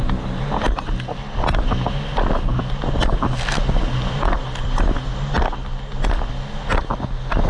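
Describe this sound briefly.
Jet ski engine running at speed, a steady hum under heavy low wind rumble.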